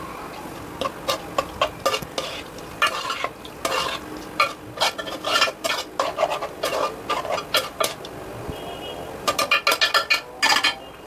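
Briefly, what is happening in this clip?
A utensil stirring paneer cubes into simmering pea-and-tomato gravy in a pan, clicking and scraping against the pan over a steady low sizzle.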